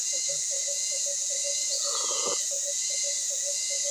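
Rainforest insect chorus: a steady high-pitched buzz, with a lower note pulsing about five times a second that stops shortly before the end, and a brief call about two seconds in.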